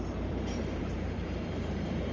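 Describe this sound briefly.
VIA Rail passenger train crossing a steel girder bridge overhead: the diesel locomotive's low engine hum and the rumble of wheels on the bridge.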